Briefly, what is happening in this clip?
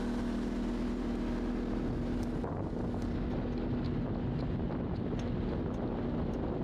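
Motorboat engine running at a steady speed, a constant drone with rushing water and wind noise.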